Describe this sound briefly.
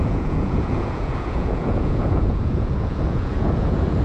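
Sea surf washing and breaking over coastal rocks, with wind buffeting the microphone.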